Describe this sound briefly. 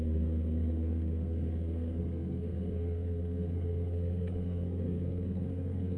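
Saab 340's General Electric CT7 turboprop engine starting.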